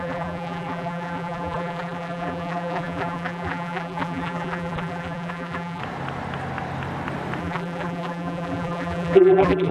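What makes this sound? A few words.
crowd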